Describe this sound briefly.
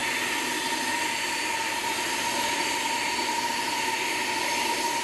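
CRH380 high-speed train's traction motors whining as the train accelerates.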